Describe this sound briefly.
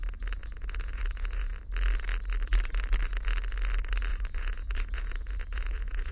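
Car driving slowly along a paved road, heard from a camera mounted on the car.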